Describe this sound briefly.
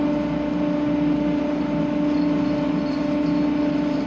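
Steady machinery hum of a Boeing 929 jetfoil, heard on board: its gas turbines and waterjets running with an even, pitched drone over a constant rushing hiss.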